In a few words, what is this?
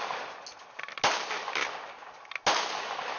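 pistol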